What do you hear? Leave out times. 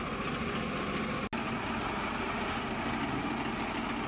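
Small engine of a mini tractor running steadily, with two momentary dropouts where the sound cuts out.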